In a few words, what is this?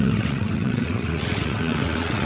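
motor vehicle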